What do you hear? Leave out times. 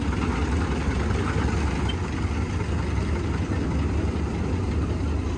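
Small steam locomotive running steadily at low speed as it passes close by, a dense mechanical chatter.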